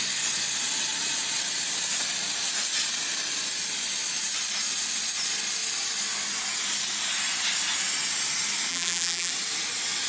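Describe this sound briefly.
CNC plasma cutter torch cutting a metal sheet, its arc giving a loud, steady hiss.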